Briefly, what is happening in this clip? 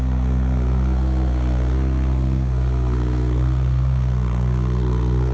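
Honda CBR1000RR SC77's inline-four engine idling steadily through an Akrapovič exhaust system.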